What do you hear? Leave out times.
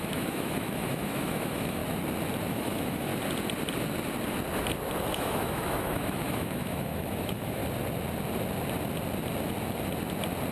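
Steady rush of wind over the microphone of a hang glider's wing-mounted camera in flight.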